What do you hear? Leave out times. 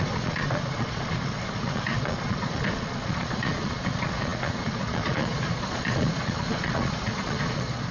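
Schacht Matchless spinning wheel with a jumbo flyer running while fibre is spun onto it: light irregular clicks and knocks from the wheel's moving parts over a faint steady low hum.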